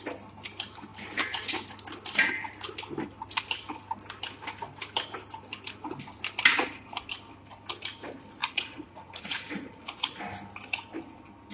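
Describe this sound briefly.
Automatic pharmaceutical deblistering machine running: dense, irregular clicking and crackling as pills are pressed out of blister packs and fall into a steel barrel, over a steady low hum.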